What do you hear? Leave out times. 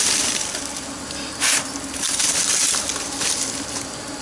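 Dry plant debris being pulled and cut away from the base of a stump by hand and with a knife.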